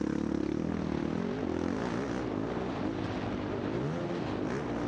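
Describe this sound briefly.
Dirt bike engine running hard while being ridden, its pitch rising and falling again and again with the throttle.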